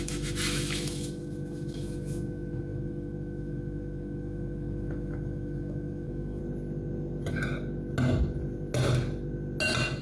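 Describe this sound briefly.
Flour being sifted through a metal mesh sieve over a glass bowl, with runs of quick light rattling ticks as the sieve is shaken.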